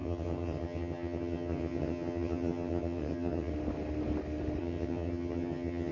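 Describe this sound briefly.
Speedboat engine running steadily under way: a loud, even hum with a strong held pitch.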